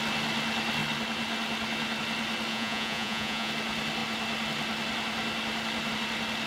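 Countertop blender motor starts suddenly and runs at a steady speed with a steady hum and a high whine, blending a chocolate banana smoothie with ice and almond milk.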